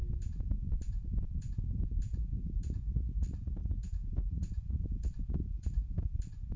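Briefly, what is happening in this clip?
Electric pedestal fan cycled by an Omron timer relay.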